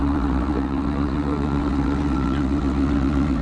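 Hot rod roadster's engine running steadily at low speed as the car rolls slowly past.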